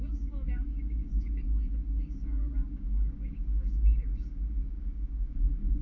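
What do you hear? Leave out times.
Steady low road and engine rumble inside a car's cabin as it drives along a street.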